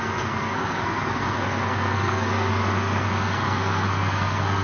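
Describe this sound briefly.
Steam-hauled train of vintage passenger carriages running slowly past on the track, growing louder as it draws close. A steady low hum runs under it, and a higher pitch falls as the train comes level.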